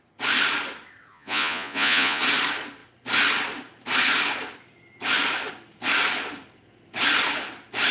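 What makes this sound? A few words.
food processor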